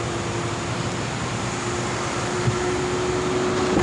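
A steady hum with one low, even tone runs throughout. About four seconds in, the front door handle of a Mercedes-Benz GLA45 AMG is pulled and the door latch releases with a sharp click.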